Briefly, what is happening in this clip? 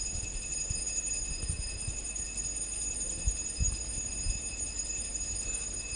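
Altar bell rung without a break during the elevation of the host at the consecration of the Mass.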